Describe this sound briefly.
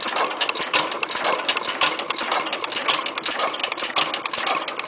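A 3 hp Harvard Stickney vertical hit-and-miss engine running, with a steady, rapid mechanical clatter of many quick clicks.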